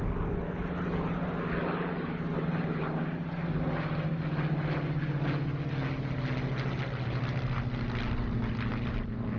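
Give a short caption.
A Supermarine Spitfire and a Hawker Hurricane flying past together, their piston engines and propellers giving a loud, steady drone. The engine note falls slowly in pitch as the pair passes over.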